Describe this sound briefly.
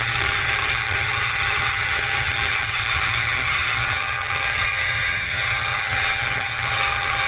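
Yamaha SX-R 700 snowmobile's three-cylinder two-stroke engine running at a steady cruise, its pitch easing off and picking up slightly a few times, over a steady low rumble.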